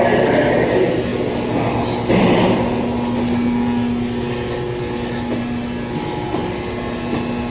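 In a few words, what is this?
room hum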